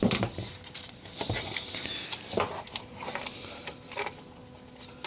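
A sharp knock near the start as a rubber mallet taps the plastic housing of a Makita UC3541A electric chainsaw, then scattered knocks and light clicks of plastic and metal parts being handled as the motor stator is set into the housing.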